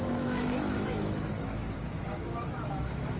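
Loud, steady street noise of vehicle engines running at a curbside, with people talking over it.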